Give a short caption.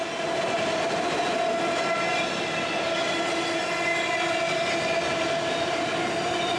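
Auto rack cars of a freight train rolling past at speed, with a loud steady rumble and clatter of wheels on rail. A steady ringing tone at several pitches runs under it.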